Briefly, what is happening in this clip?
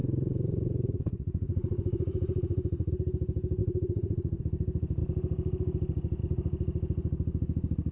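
Yamaha Grizzly 700 ATV's single-cylinder engine running loud and close under load as the quad wades through a shallow pond, the throttle opening and easing off several times, with a few short knocks.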